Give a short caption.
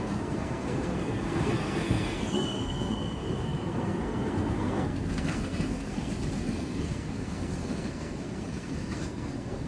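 Freight tramcars towing a Ganz articulated metro car roll along street tram rails: a steady rumble of steel wheels on track.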